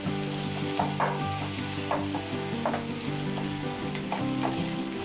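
Chopped onions and green chillies sizzling as they fry in oil in a nonstick kadhai, stirred with a wooden spatula that scrapes and taps against the pan every second or so.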